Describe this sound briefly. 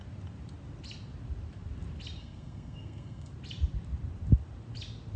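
A songbird chirping repeatedly.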